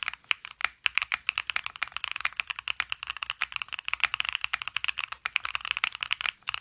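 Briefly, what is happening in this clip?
Steady fast typing on a Findawhale Myth-68 mechanical keyboard fitted with lubed JWK Jade Rabbit linear switches, which have a polycarbonate top housing and a nylon bottom housing. The key strokes come as a dense stream of clacks.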